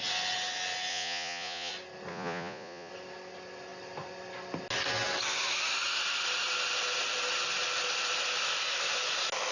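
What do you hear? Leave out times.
Thick wooden planks are shifted and rubbed against each other and the workbench, with scattered knocks and scraping.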